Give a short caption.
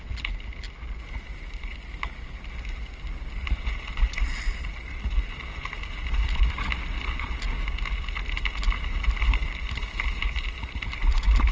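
Wind buffeting the microphone of a camera riding on a mountain bike, a steady low rumble, with bicycle tyres crunching over gravel and occasional knocks and rattles from the rough track.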